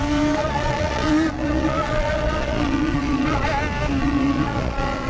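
Yamaha XJ6 inline-four engine running at fairly steady revs while riding, its pitch holding nearly level with small shifts, over loud wind rush on the microphone.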